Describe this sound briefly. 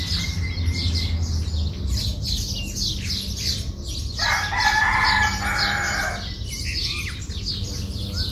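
Many small birds chirping without pause.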